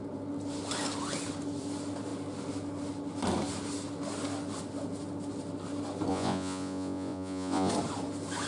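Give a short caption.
A camp cot's rail being slid through the sleeve along the edge of its canvas bed: the fabric rustles and scrapes against the pole, with light knocks from the rails.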